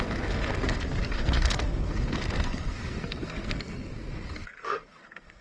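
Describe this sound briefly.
Canyon Torque enduro mountain bike rolling fast over a rocky singletrack: tyres crunching on stones and the bike rattling over bumps, with wind buffeting the handlebar-mounted action camera's microphone.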